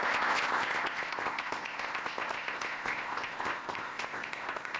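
Audience applauding, loudest at the start and gradually thinning and fading.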